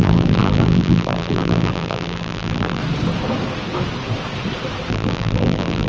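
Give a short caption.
Heavy rain pouring down over a low rumble, with scattered louder drop hits.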